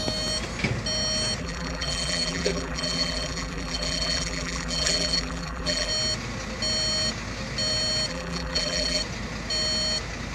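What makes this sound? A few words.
reverse alarm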